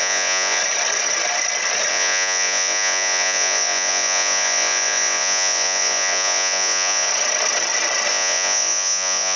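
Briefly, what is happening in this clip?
A lathe running while a cutting tool turns down a spinning piece of hardwood, with a steady high-pitched squeal from the cut.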